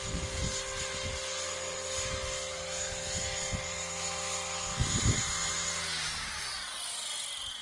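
Flasher 500 radio-controlled helicopter running with a steady whine, then spooling down after landing, its pitch falling steadily over the last three seconds. Wind buffets the microphone with low thumps.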